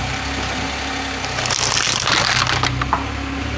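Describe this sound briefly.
Cardboard chocolate and pizza boxes crushed under a slowly rolling car tyre, crackling and crunching in two bouts.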